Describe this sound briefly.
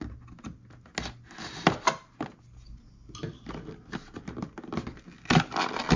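Cardboard product box being pried open by hand.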